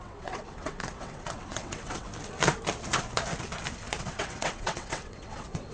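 Clear plastic wrapping crinkling and crackling under hands, in irregular small bursts, loudest about two seconds in.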